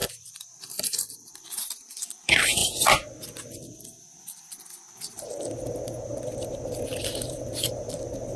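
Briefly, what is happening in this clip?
Glossy slime being stretched and squished by hand.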